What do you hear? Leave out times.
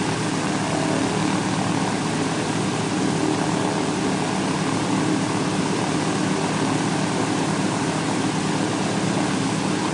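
Douglas DC-3 Dakota's Pratt & Whitney R-1830 twin-row radial engines running steadily at a ground run. The propellers turn at an even, unchanging engine speed.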